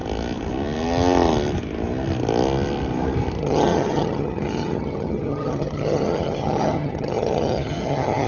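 Engine of a 114-inch Extreme Flight Slick 580 aerobatic model plane, revved up and down over and over as it flies a freestyle routine. The pitch rises and falls about once a second.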